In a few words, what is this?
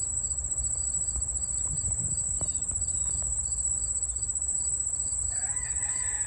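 insects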